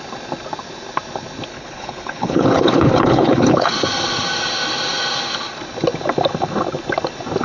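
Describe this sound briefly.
A scuba diver breathing through a regulator underwater.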